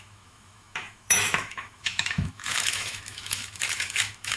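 A click and a knock about a second in, then a dense run of crackling and crinkling from dry spaghetti being handled.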